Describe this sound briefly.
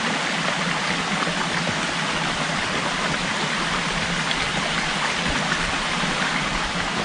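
Small mountain stream running over rocks, a steady rush of water.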